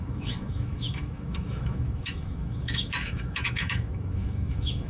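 Light metallic clicks and ticks as a small bolt is worked by hand through paint-clogged threads in an e-bike's front rack mount, a handful of them, most between about two and four seconds in, over a steady low hum.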